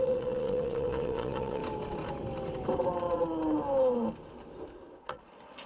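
Solar car's electric drive motor whining over road noise, its pitch slowly falling as the car loses speed on a steep climb, then sliding down sharply and cutting out about three and a half seconds in as the motor trips out. A few sharp clicks follow.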